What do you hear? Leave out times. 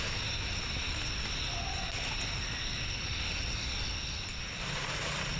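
Night-time forest ambience: a steady high chirring of insects over a soft hiss.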